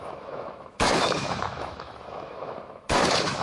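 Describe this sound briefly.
An M1A.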